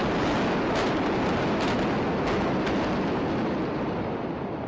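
Loud, dense rumble of a building coming down in a demolition implosion, with a few sharp cracks in the first three seconds. It eases off after about four seconds.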